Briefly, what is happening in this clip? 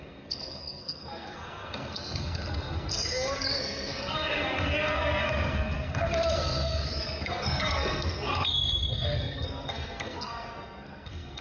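A basketball bouncing on an indoor court amid players' voices calling out and short high shoe squeaks, all echoing in a large sports hall.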